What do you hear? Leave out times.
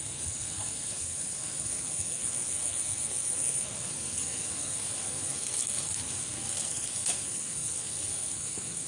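A steady, high-pitched insect chorus sounding all through.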